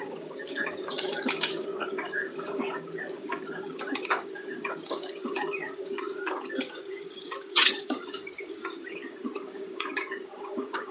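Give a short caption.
Irregular taps of raindrops on a car's windshield and roof, heard inside the cabin over a steady low drone of the moving car.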